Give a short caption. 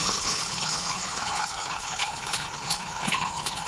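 G scale model Simplex locomotive running along garden railway track: a steady whine from its electric motor and gears, with irregular clicks of the wheels over the rail joints.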